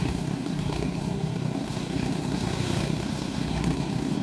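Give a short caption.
Small petrol engine of a home-built remote-controlled lawn mower running steadily under load as the mower drives through grass.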